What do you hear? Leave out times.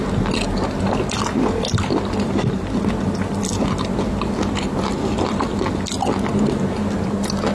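Close-miked chewing of raw shrimp with sauce and fish roe, heard as many irregular sharp clicks and crunches.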